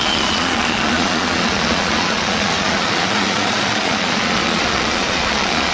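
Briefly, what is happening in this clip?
2003 International DT466E inline-six turbo diesel running on a test stand, idling.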